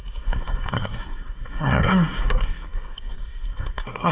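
Water splashing and sloshing against a kayak as a hooked fish is brought up alongside, with sharp clicks and knocks from the tackle and hull, and wind on the microphone.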